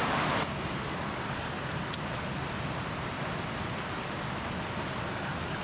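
Steady, even rush of water from a waterfall below a dam spillway. It is brighter for the first half second, and a single sharp click comes about two seconds in.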